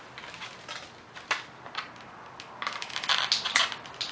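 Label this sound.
handling noise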